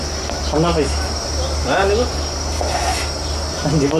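Insects chirring steadily and high-pitched over a low steady hum, with several short voice-like calls on top; the longest begins near the end.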